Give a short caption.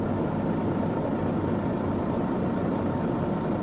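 Heavy haulage truck engines idling steadily.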